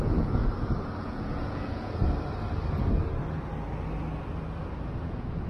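Steady traffic rumble from vehicle engines, with no single event standing out.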